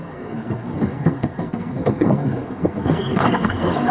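Low stadium crowd background, then one sharp crack of a cricket bat striking the ball about three and a half seconds in.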